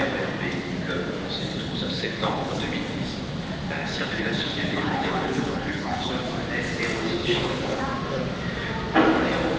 Entering metro startion St. Paul, Paris (A bit windy at the end). Binaural recording.